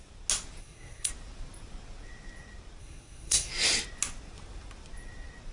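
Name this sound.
light switch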